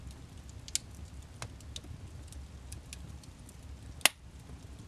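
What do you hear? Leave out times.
Wood logs burning in a fireplace: a low steady rumble of flame with scattered small crackles and four sharp pops.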